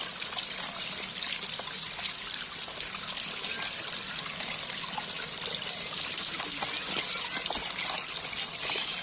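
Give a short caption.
Water trickling steadily through a split-bamboo fish barrier, with many faint wet clicks around a heap of stranded small fish.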